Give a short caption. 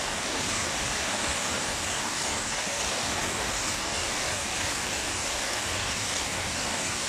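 Heavy, steady downpour of rain: an even, unbroken rush of rain on a tarpaulin roof and flooded ground, with water streaming off the roof edge.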